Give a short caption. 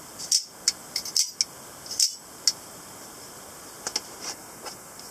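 Spring-loaded out-the-front automatic knife, its blade fired out and snapped back into the handle again and again.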